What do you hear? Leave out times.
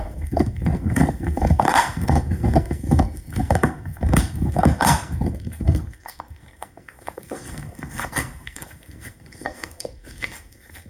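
A dog gnawing and crunching a lamb bone.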